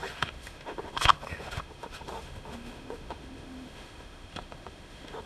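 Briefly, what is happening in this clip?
Scattered light clicks and knocks from the unpowered paratrike's frame and fittings.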